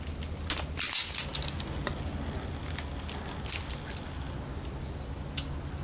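Self-adjusting wire stripper clamping and snapping shut as it strips insulation off thin sensor wires: a quick cluster of sharp clicks about a second in, then a few single clicks later on.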